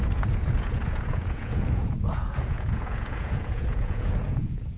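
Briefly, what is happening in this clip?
Wind buffeting the microphone of a camera riding on a mountain bike at speed down a dirt trail: a steady deep rumble, with the tyres on loose gravel and a few clicks of the bike rattling.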